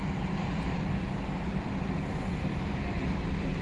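Steady low drone of an engine running at a constant speed, unchanging throughout.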